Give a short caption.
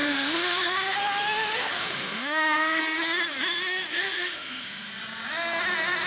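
Nitro RC monster trucks' small two-stroke glow engines revving hard and easing off over and over as they drive and hit the jump, pitch rising and falling.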